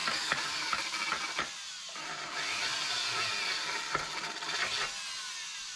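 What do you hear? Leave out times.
Flex-shaft rotary grinder porting the aluminium upper crankcase of a Yamaha Banshee engine: a high grinding whine whose pitch slides up and down as the bit bites into the metal.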